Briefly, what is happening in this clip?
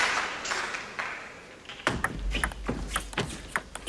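Applause dies away.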